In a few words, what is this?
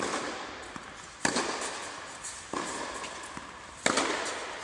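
tennis ball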